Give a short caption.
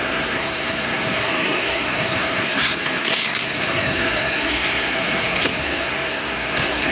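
Corded stick vacuum running with a steady high motor whine.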